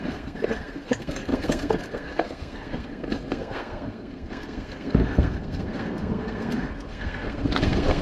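Mountain bike rolling along a dirt trail covered in dry leaves: tyres crunching through leaf litter and the bike rattling and clicking over bumps and roots, with a heavy low thump about five seconds in.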